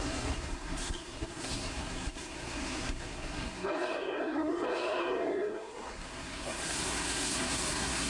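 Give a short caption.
GE diesel-electric locomotives, an AC4400CW and an ES44AC, throttling up to pull the train away, their low engine rumble building steadily. Over it come three long blasts of the locomotive air horn.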